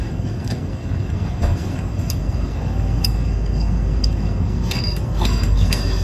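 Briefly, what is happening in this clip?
Chopsticks clicking and scraping against a ceramic donburi bowl during eating, scattered light clicks over a low steady room hum.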